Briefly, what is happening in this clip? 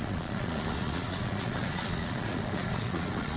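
Passenger train running along the track, heard from inside a carriage: a steady, loud rumble of wheels on the rails.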